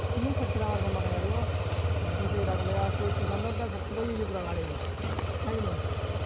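Motorcycle engine running at a steady cruise while riding, a low even drone. A voice talks faintly over it.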